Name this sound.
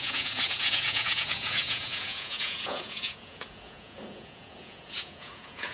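sandpaper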